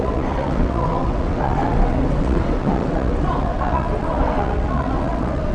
Calle Lunik #105 · 1er piso Consultorio No. 108 Torre II en Médica Campestre, Futurama Monterrey, León, Gto., Mexico - En la entrada del Hospital Médica Campestre.
At the entrance of the Hospital Medica Campestre.
I made this recording on september 3rd, 2022, at 12:13 p.m.
I used a Tascam DR-05X with its built-in microphones and a Tascam WS-11 windshield.
Original Recording:
Type: Stereo
Esta grabación la hice el 3 de septiembre 2022 a las 12:13 horas.